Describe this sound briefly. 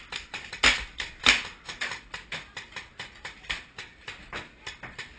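Paintball fire.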